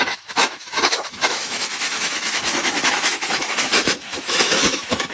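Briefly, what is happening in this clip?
Packed snow being dug and cut by hand: a long run of short scraping strokes from a shovel blade and a hand saw working into a snowbank.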